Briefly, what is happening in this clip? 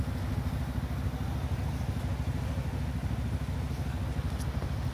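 Steady rush of a fast river mixed with a side-by-side's engine running.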